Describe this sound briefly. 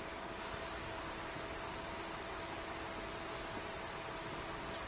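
A steady, high-pitched chorus of insects chirring without a break, with a faint steady hum underneath.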